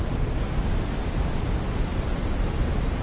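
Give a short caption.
Steady coloured noise playing from the simplynoise.com web-based noise generator: an even, hiss-like rush with no tones, strongest in the low end.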